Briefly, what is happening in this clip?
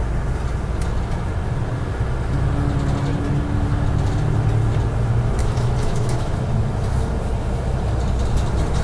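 Inside a city bus cruising along a road: the engine runs steadily under the tyre and road noise, with occasional light clicks and rattles from the cabin.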